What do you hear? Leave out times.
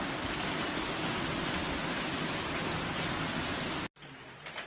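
Flash floodwater rushing.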